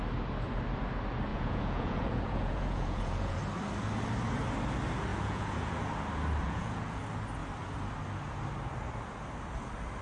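Steady street ambience: a continuous rush of road traffic noise with a low rumble, easing slightly near the end.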